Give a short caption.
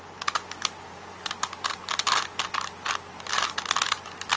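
Plastic Rubik's cube being twisted by hand: quick runs of clicking and clacking as its layers turn.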